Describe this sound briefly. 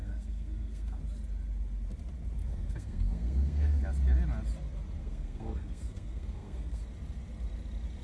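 Daewoo car's engine and road noise heard from inside the cabin as it drives slowly.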